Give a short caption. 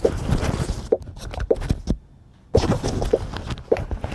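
A fabric backpack being packed by hand: nylon rustling, zipper handling and soft knocks as items go into it, with a couple of short pauses.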